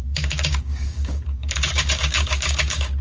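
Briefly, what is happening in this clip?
Typing on a Womier K66 mechanical keyboard with unlubed Gateron Blue clicky switches: a fast run of sharp clicks from the keypresses. The typing comes in runs broken by several short pauses.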